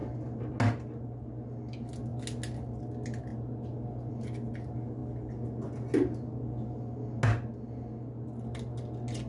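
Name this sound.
egg cracking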